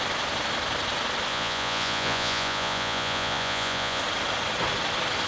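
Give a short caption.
Steady background noise, with a few scattered clicks and knocks as cable ties are worked through the slots of a 3D printer's white plastic frame panels and the frame is tilted.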